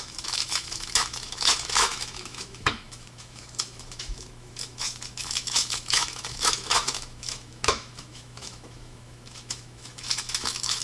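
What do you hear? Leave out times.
Foil wrappers of Bowman Chrome baseball card packs crinkling and tearing in the hands in irregular bursts, with cards being handled and a couple of sharp taps.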